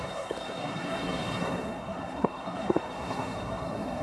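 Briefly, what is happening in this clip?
A lorry approaches along a dual carriageway and passes beneath, its engine and tyre noise rising steadily.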